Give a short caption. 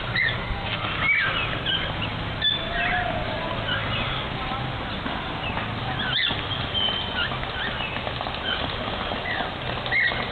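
Birds chirping now and then, short single calls scattered through a quiet garden background.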